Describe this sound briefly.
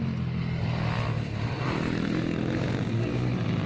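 Pit bike engines revving on a dirt motocross track as riders come closer.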